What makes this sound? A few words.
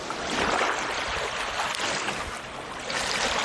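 ocean waves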